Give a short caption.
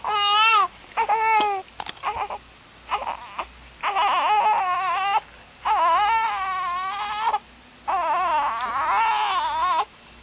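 A one-month-old baby crying.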